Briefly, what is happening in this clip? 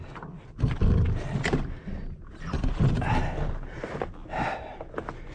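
Mountain bike rattling and knocking over a rough dirt trail, with tyre crunch and irregular thumps as it rolls over bumps and rocks.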